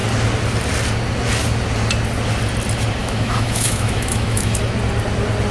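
Steady low background hum, with a few faint light clicks as a tape measure is handled along a metal ball screw.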